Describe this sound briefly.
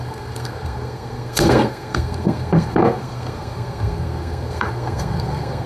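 Mallet striking a multi-prong stitching chisel to punch stitching holes through leather.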